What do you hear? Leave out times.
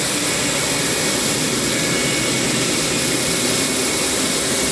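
Boeing 777-300ER's GE90-115B turbofan engines running at low taxi power as the airliner rolls past close by: a steady, loud jet rush with a faint high whine.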